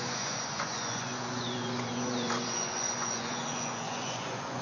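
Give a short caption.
Small electric motor of a home-built RC flying wing whining steadily at a high pitch, faint and distant as the plane flies overhead, its pitch drifting slightly as the throttle and distance change.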